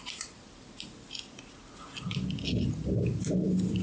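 Metal knitting needles clicking and yarn rustling as stitches are worked in a knit-one, purl-one rib. A few faint sharp clicks come in the first half, and a soft rubbing rustle joins from about halfway.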